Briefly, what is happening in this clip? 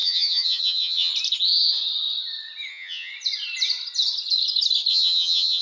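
Birdsong: small birds chirping and trilling in quick, repeated high-pitched phrases, several overlapping, with brief breaks.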